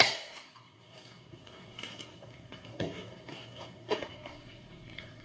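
Crunchy hard taco shells being bitten and chewed close to the microphone: a sharp crunch just after the start, then scattered smaller crunches and chewing sounds.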